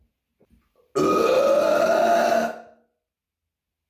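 A man's single long, loud burp, starting about a second in and lasting nearly two seconds before it fades out.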